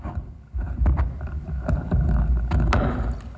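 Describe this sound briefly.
Clip-on microphone being handled and rubbed against a shirt.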